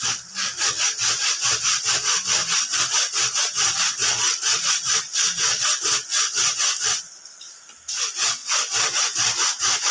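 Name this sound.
coconut grater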